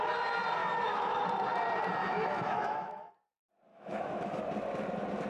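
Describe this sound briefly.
Several men shouting and cheering together in an almost empty football stadium.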